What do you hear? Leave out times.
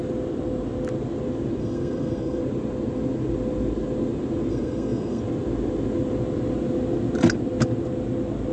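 Steady mechanical hum and rumble of car wash tunnel equipment and the car's idling engine, heard from inside the car.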